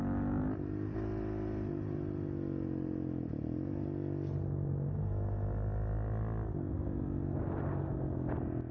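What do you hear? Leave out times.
KTM 690 SMC-R's single-cylinder engine under way, heard from on the bike, its revs rising and falling again and again through the ride.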